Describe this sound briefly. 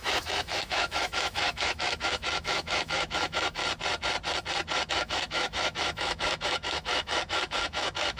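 P-SB11 spirit box sweeping through radio stations.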